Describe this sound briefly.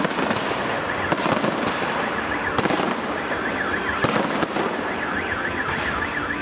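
Fireworks display: a rapid barrage of bursting shells with many sharp bangs and dense crackling. A high warbling tone runs through much of it.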